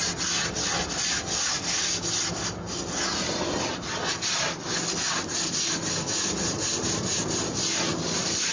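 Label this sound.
scrub brush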